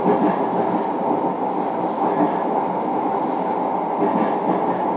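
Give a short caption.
Running sound inside a JR Kyushu 305 series electric train's motor car: a steady rumble of wheels on the track, with a few faint clicks.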